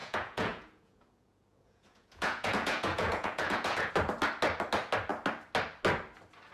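Irish dance hard shoes beating out rapid shuffles and hop-backs on a floor mat, about six taps a second, in two runs of the same sequence with a pause of about a second and a half between them.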